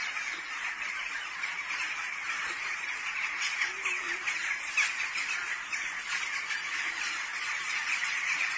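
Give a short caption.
A large flock of birds calling all at once: a dense, unbroken chatter of many short overlapping calls.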